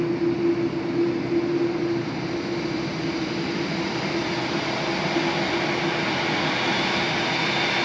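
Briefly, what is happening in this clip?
Boeing 787-8 Dreamliner jet engines running on the ground.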